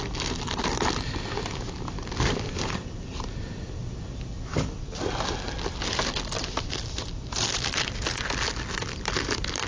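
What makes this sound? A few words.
plastic wrap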